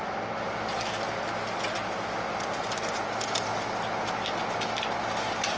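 Rock iguana's claws scratching and clicking on a wooden plank as it climbs up onto its platform: a run of short, scratchy clicks that starts about half a second in and gets busier toward the end, over a steady background hiss.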